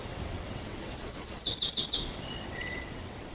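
A small bird singing a fast run of high chirps, about seven a second and growing louder, followed by a few faint notes near the end.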